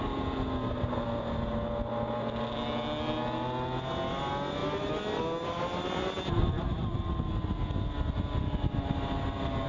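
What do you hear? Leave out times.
Yamaha TZ250 two-stroke racing motorcycle engine heard from on board at speed, its pitch repeatedly climbing under acceleration and dropping through braking and corners, over steady wind rush on the microphone.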